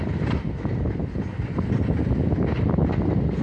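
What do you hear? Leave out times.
Union Pacific passenger cars rolling past at close range: a steady rumble of steel wheels on rail, with irregular clicks as the trucks cross rail joints.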